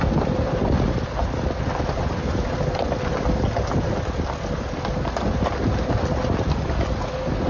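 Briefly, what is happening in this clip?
A vehicle on the move: a steady low rumble with a constant hum held through most of the stretch, scattered rattles and knocks, and wind buffeting the microphone.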